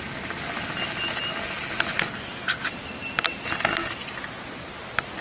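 Steady high-pitched insect drone in the woods, with a few sharp clicks, the loudest about three and three and a half seconds in.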